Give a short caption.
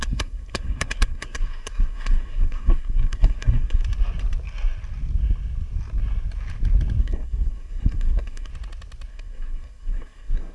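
Paintball markers firing rapid strings of shots.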